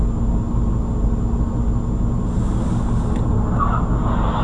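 Steady low rumble of a car running, heard from a dashcam inside the cabin.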